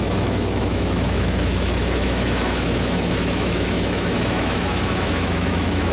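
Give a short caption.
Zeppelin NT airship's propeller engines running steadily and loudly as it comes in to land, a low even engine hum under a wide rushing noise.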